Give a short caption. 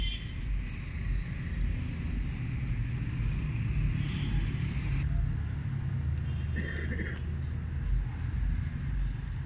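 Steady low rumble of a motor vehicle engine running.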